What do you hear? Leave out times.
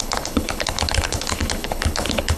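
Continuous fast typing on an HHKB Professional 2 with Topre electro-capacitive switches, lubed with Krytox 205g2 and with Permatex-lubed stabilisers: a dense, unbroken stream of keystrokes.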